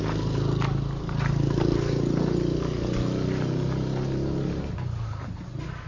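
Motorcycle engine running at idle, swelling briefly about one and a half seconds in, then fading away from about four and a half seconds in. A short, loud rushing noise comes near the end.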